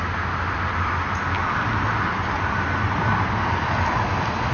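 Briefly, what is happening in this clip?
Outdoor urban background noise: a steady low hum under a continuous hiss.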